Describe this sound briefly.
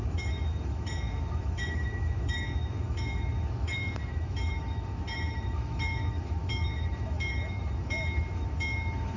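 GE U20C diesel-electric locomotives running with a steady deep engine rumble as a loaded tank train approaches slowly.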